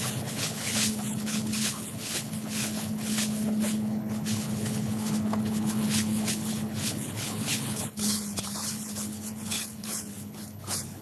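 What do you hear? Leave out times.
Leaf rake scraping and rustling through fallen leaves on grass in repeated, irregular strokes, with a steady low hum underneath.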